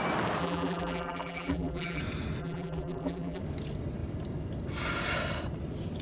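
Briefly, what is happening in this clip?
A telephone ringing in repeated trilled bursts.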